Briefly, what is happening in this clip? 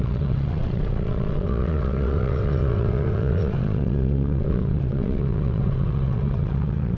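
Honda CRF50's small single-cylinder four-stroke engine running hard under load, its pitch repeatedly climbing and dropping as the throttle is opened and closed around the track.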